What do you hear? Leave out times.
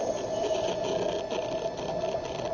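A steady mechanical drone with a rattling edge, heard underwater, slowly rising and falling in loudness.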